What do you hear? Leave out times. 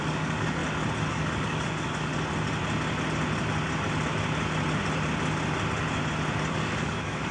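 Fire department emergency vehicles idling, a loud steady engine rumble with a constant low hum.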